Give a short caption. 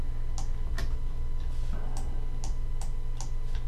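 A dozen or more irregular, sharp clicks of a computer mouse and keyboard as objects are selected and dragged in CAD software, over a steady low hum.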